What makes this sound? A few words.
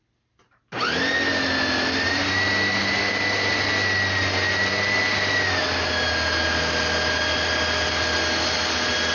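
vacuum cleaner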